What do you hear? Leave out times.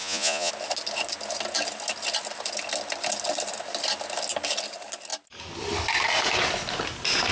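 A cardboard toy box being cut open with scissors and its cardboard insert and plastic toy handled: a steady run of small clicks, snips, rustles and rattles.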